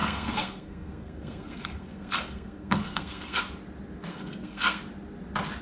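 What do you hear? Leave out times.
Newly rewired wall light switches being flipped on and off to test them with the power back on: a dozen or so sharp clicks at irregular intervals.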